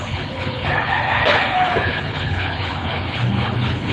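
A pause in the speech filled with faint background noise, with a faint drawn-out tone a second or so in and a single sharp click about halfway.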